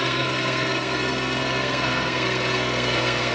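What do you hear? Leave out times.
Fiat 1380 DT tractor's six-cylinder diesel engine running steadily under heavy load while ploughing through wet ground.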